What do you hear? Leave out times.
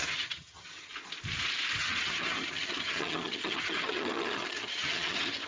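Walnuts in their shells pouring out of a woven sack into a plastic bucket: a dense clattering rattle in a few bursts.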